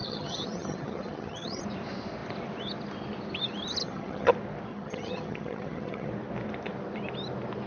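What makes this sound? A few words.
bird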